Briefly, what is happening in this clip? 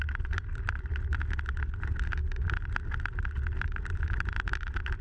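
A bicycle riding over packed snow, heard from a camera mounted on the bike: a steady low rumble of tyre and wind noise with many small clicks and rattles.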